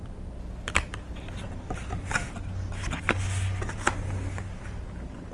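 Cardstock being handled on a craft mat: a few short taps and paper rustles, spaced out over several seconds, as a piece of card is lined up and the folded card is opened.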